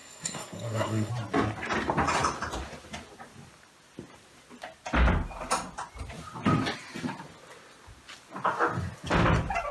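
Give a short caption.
A few sharp knocks and thuds of kitchen cupboard doors and clutter being handled.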